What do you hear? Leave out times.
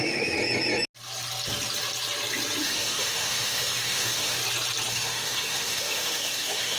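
Frigidaire top-load washer running with a steady high, warbling squeal over a low hum.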